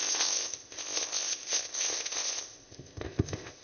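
Clear plastic shrink wrap crinkling and rustling as hands work at it to open the package. The crinkling is dense for the first two and a half seconds or so, then quieter.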